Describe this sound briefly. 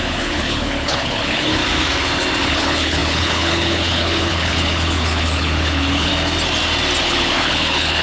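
JCB 403 compact articulated wheel loader's diesel engine running as the machine works, its revs rising and falling.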